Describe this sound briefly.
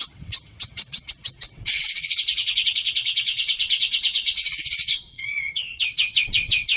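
Songbird singing long, fast rolling trills of rapidly repeated high, sharp notes.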